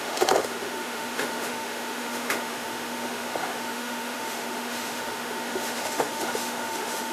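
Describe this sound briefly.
Chinchillas scrabbling and shuffling in a wire cage and a plastic dust-bath bowl: scattered small clicks and scratches.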